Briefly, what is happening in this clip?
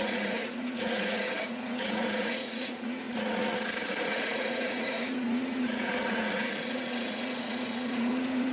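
Southern yellow pine spinning on a wood lathe and being cut with a hand-held turning tool: a steady hum under a scraping, shaving hiss.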